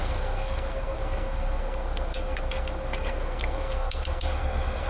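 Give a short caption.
Nico 'Silberregen Klein' silver-rain firework fountain burning: a spray of hissing that swells and fades in spurts, with sharp crackles and pops scattered through it.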